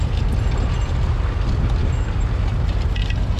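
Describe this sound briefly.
Massey Ferguson 35's 2.5-litre three-cylinder diesel engine running steadily under load, pulling a two-furrow mounted plough through the soil, with a busy clatter over the engine note.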